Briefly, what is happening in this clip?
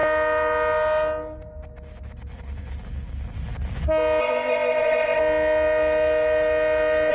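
Union Pacific diesel locomotive's multi-note air horn sounding five blasts for a road grade crossing, the fourth one short and the last one long. After the horn, the lead locomotives' engines and wheels rumble past, growing louder.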